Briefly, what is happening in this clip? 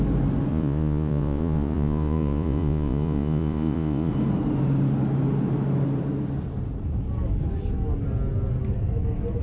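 Milan Metro Line 2 train pulling into an underground station: a loud rumble of wheels and traction motors, with a whine that slides down in pitch as the train brakes.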